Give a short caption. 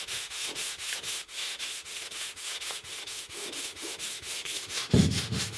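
Hand sanding a metal shear's frame plate with 600-grit sandpaper on a hard cork block.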